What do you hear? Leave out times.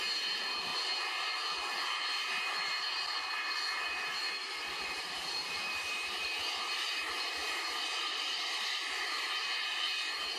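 Jet-engine snow blower on a subway work train blasting snow off the tracks: a steady, loud roar with a faint high whine.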